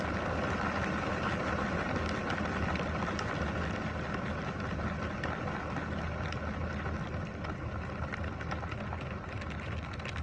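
Bedini 'Schoolgirl' motor's acrylic rotor wheel freewheeling on its bearings with a steady whir that grows gradually quieter: it is coasting down with the battery disconnected. A quick faint ticking starts near the end.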